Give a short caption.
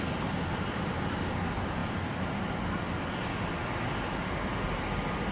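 Steady low rumble of outdoor city and river ambience, with engine and traffic noise, heard from a boat on the river.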